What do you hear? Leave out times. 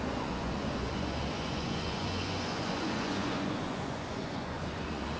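Road traffic passing steadily on a busy city street, vehicle engines and road noise with no single event standing out.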